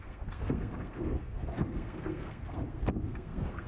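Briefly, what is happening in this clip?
Wind buffeting the microphone in a steady low rumble, with frequent short knocks and splashes from a wooden canoe paddle being worked through the water as the canoe is paddled away from shore.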